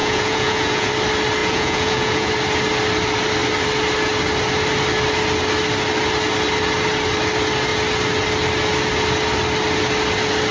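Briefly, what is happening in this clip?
Pet grooming dryer blowing steadily, a motor with a constant hum-tone under even air noise.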